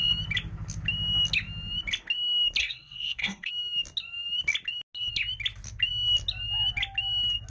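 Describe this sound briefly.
Prenjak merah calling: sharp, high, piercing notes repeated over and over in quick runs.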